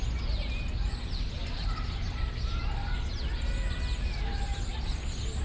Washington DC, Madison Dr NW, Birds
USA, Virginia, Washington DC, Birds, Binaural
DC, USA, 15 November 2012